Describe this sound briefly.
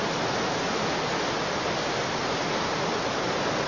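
Whitewater rapids rushing steadily.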